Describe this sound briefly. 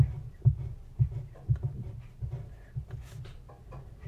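Fine-tip liner pen drawing and dotting on paper, close-miked: an irregular stream of short soft taps and light scratches as small circles and dots are put down.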